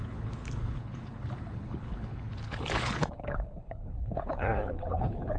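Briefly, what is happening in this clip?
Bay water sloshing and wind at the surface.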